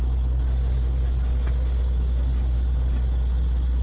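Truck-mounted borewell drilling rig's engine running steadily, a loud deep hum with no change in speed.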